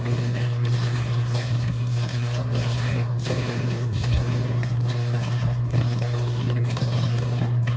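Liquid pouring and splashing steadily, with a constant low hum underneath.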